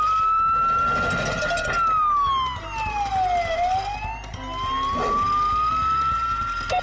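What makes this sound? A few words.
police siren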